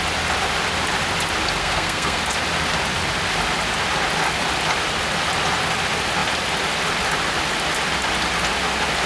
Solesmeser Str., Bad Berka, Germany - Rain in the Neighborhood - Binaural
Binaural recording with Soundman OKM and Zoom F4 Field Recorder. Best experienced with headphones.
Baseline rain drops far and near increasing in tempo from the 6th minute. Occasional vehicular engines. A dog barks in the soundscape.
Thüringen, Deutschland